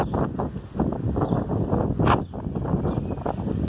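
Wind buffeting a handheld phone's microphone in irregular gusts, a low rumbling rush with one stronger gust about halfway through.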